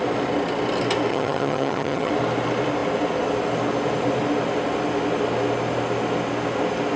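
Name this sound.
mortiser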